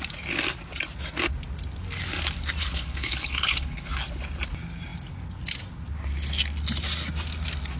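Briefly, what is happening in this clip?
Close-up biting and chewing of crispy fried hot-chicken tenders dipped in ranch.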